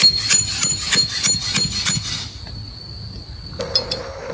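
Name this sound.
hammer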